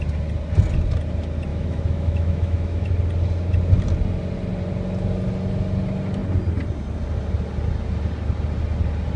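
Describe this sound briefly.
Car cabin noise while driving on a motorway: a steady low rumble of engine and road.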